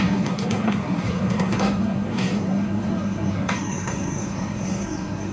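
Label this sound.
microwave oven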